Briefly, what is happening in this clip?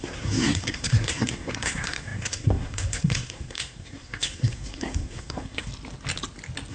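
Close-up chewing and eating mouth sounds of people eating mashed ewa agoyin beans in sauce with soft bread and fried plantain, with many short sharp clicks throughout.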